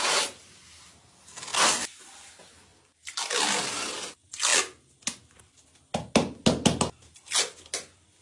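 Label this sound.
masking tape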